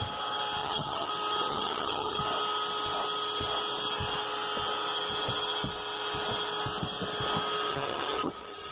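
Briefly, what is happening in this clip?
Vacuum cleaner running with a steady motor whine while its brush nozzle is scrubbed over car carpet.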